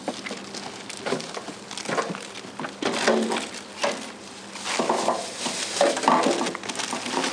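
Broken boards and building rubble being trodden on and picked through, with irregular wooden knocks, cracks and scraping of debris.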